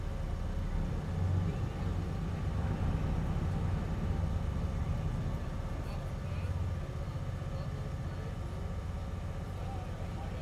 Toronto Division, ON, Canada - Ferry from Toronto Islands
Ferry (Ongiara) from Hanlan's Point terminal to mainland terminal.